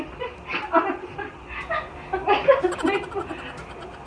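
Women laughing in short, uneven bursts, loudest a little past halfway.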